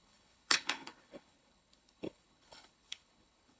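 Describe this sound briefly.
Washi tape, scissors and paper planner pages being handled on a desk.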